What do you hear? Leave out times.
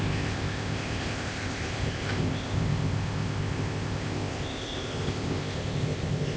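Steady engine drone and road noise of a moving songthaew (pickup-truck baht bus), heard from its open rear with traffic following close behind.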